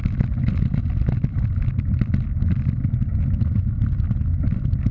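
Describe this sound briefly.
Steady heavy rumble of riding fast along a stony dirt track, with loose gravel rattling under the wheels.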